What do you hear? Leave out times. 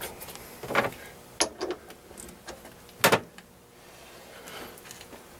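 A few sharp metal clicks and knocks as a drill bit is set in a drill chuck and the chuck is fitted into the lathe tailstock.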